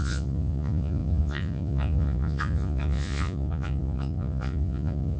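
Close-up chewing of a mouthful of soy-sauce chicken, with scattered soft clicks and crunches, over a steady low hum. The chicken is rather tough.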